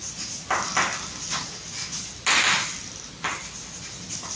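Chalk writing on a blackboard: a handful of faint, short scratchy strokes, the loudest about two and a half seconds in.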